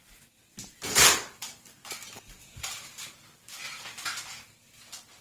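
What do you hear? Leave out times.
Irregular rustling and bumping as a handheld camera is moved and rubbed against a cotton T-shirt.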